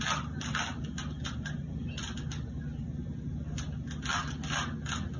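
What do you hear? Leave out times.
Plastic 3x3 Rubik's cube being turned fast: quick runs of small clicks as the layers snap round, in irregular bursts with short pauses, over a steady low hum.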